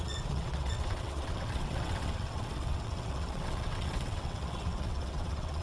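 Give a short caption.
1990s Mitsubishi diesel engine of an old medium bus running under way, heard from inside the cabin as a steady low drone mixed with road noise.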